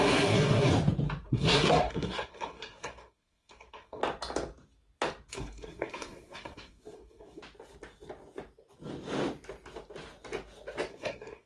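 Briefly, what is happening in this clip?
Hand screwdriver unscrewing long screws from the plastic base of a portable power station: rapid small clicks and creaks as the screws turn in their threads.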